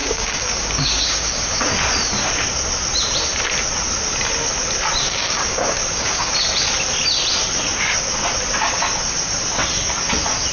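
Steady high-pitched drone of insects, with short high chirps of a bird every second or two. Faint clicks and crinkles of a plastic packet of fishing hooks being handled.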